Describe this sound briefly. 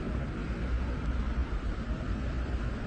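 Street ambience: a steady rumble of road traffic mixed with low wind noise on the microphone.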